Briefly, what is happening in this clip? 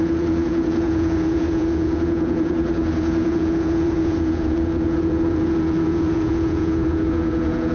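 Amphibious gyroplane's engine and propeller running steadily at climbing power, picked up by a camera mounted on top of the aircraft, with a constant rush of air over it.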